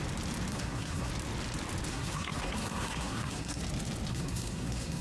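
A stick stirring flour and water in a plastic tub, giving a few short clicks and scrapes about two and a half to three and a half seconds in, over a steady background hiss.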